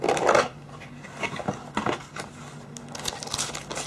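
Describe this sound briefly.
A cardboard smartphone retail box being handled and opened. The outer sleeve slides off and the inner box flaps open, with irregular scraping and rustling of card and a few sharp knocks and clicks.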